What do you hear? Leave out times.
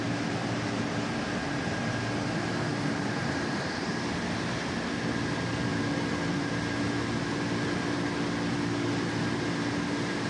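Nine-brush tunnel car wash machine running: a steady, dense rushing noise over a low motor hum, with a constant high-pitched whine.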